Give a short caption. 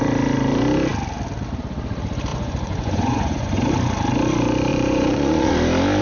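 Off-road motorcycle engine running under load as it is ridden along a forest trail.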